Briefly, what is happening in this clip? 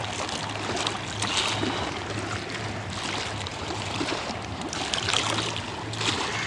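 Small waves lapping and splashing against a concrete bank, rising and falling unevenly.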